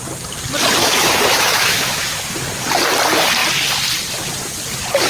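Small waves lapping on a shallow beach, each wash swelling and fading away; three washes come about two seconds apart.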